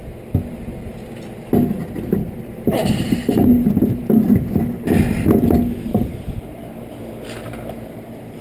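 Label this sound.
car wheel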